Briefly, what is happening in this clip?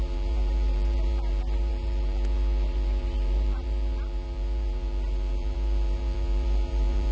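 Steady electrical mains hum with a buzz of evenly spaced overtones.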